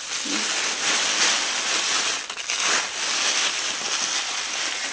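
Thin plastic grocery bag crinkling continuously as it is pulled over the head and handled and tucked around the hair.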